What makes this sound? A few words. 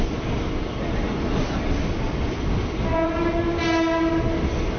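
train horn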